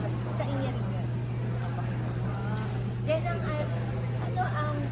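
Two women in conversation in Filipino, with a steady low hum underneath.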